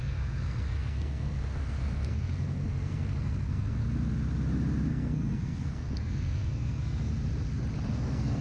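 Four-cylinder trike riding on a rain-soaked road: heavy wind buffeting on the microphone over the engine's low drone and the hiss of tyres on the wet surface. It cuts off abruptly near the end.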